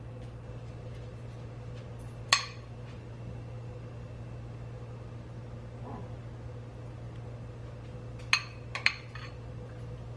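Metal ladle clinking against a glass bowl while spooning out juice: one sharp clink about two and a half seconds in and two quick ones near the end, over a steady low hum.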